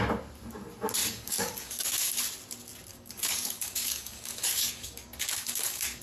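Small plastic zip bags of diamond painting drills crinkling in short, irregular rustles as they are handled and laid down on a wooden table.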